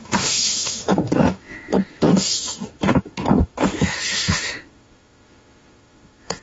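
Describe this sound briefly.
Handling noise from a hand-held phone being moved about at a window: scattered soft clicks and rustles.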